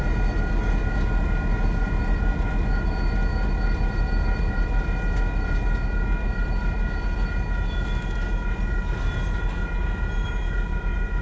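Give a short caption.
Railway crossing signal bell ringing steadily while a CN diesel freight train rumbles at the crossing.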